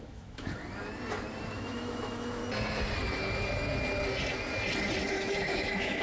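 Electric countertop blender motor starting up about half a second in, its whine rising as it spins up, then running steadily and louder while blending a chocolate milkshake.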